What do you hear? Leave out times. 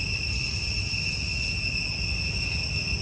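Steady, high-pitched insect chorus droning on one unchanging tone, with a low rumble underneath.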